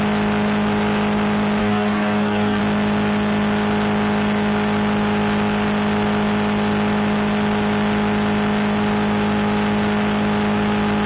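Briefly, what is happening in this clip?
Powered parachute's engine and pusher propeller running steadily in flight, very loud and close to the microphone: one constant low hum with many overtones, no change in pitch.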